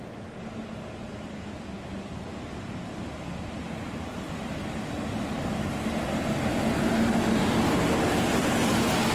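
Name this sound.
freight train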